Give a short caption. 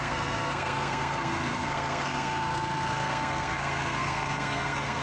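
A small engine running steadily at constant speed, with a steady high whine over its drone.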